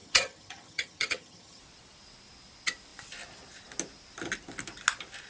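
Scattered light metallic clicks and taps as the metal tip of a CRT discharge probe touches the terminals of a power supply's large filter capacitors. There is no spark or crackle: the capacitors are already discharged.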